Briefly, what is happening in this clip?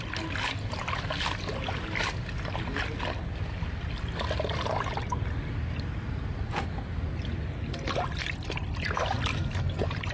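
Hands splashing and swishing water in a stainless steel bowl while washing herbs and peeled papaya: irregular small splashes and trickles throughout.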